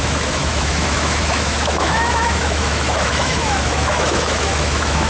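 Steady rush of flowing river water, an even hiss of running water with faint voices in the distance.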